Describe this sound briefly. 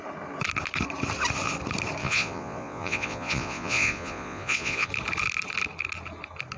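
Sugar syrup boiling hard on a high flame with rasgulla balls cooking in it.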